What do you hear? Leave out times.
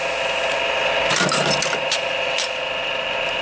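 Mechanical press bending aluminum furniture-handle blanks over a curved die: a steady motor hum that swells between strokes.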